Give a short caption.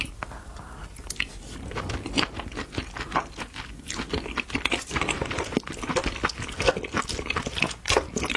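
A wooden spoon stirring and scraping a sticky mix of crab meat, melted cheese and sauce inside a crab shell.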